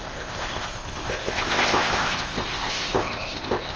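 Gentle water lapping and splashing on calm sea water, with small irregular splashes.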